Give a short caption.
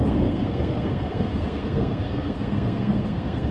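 Inside the carriage of a Tohoku Shinkansen bullet train running at high speed: a steady, loud low rumble of the train on the line.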